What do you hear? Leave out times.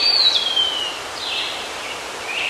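Outdoor forest ambience fading in: bird calls over a steady background hiss.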